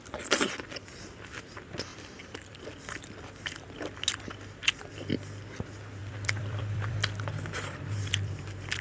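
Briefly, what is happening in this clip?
Close-miked chewing of a mouthful of mutton biryani with raita.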